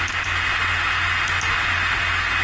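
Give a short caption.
Computer mouse clicking a few times, some in quick pairs like double-clicks, over a steady background hiss and low electrical hum.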